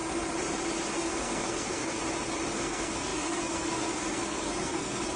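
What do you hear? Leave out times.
Portable band sawmill running steadily, its band blade cutting lengthwise through a log, with a constant hum.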